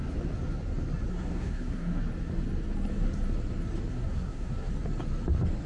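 City street ambience: a steady low rumble of traffic, with two loud thumps close together about five seconds in.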